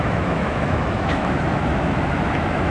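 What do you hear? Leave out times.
Steady, even roar of a tall waterfall plunging into its pool.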